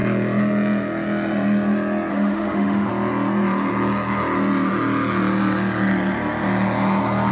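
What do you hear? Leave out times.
Motors running at a constant speed, a loud, steady droning hum with several fixed pitches and no change in speed.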